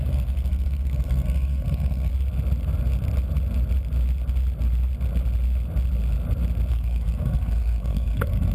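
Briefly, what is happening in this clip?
Radio-controlled model powerboat's engine, heard up close from its deck.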